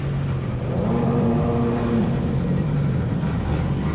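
Jet ski engine running under steady throttle, heard from on board, with the hiss of spray off the hull. A higher engine tone rises over it from about one to two seconds in.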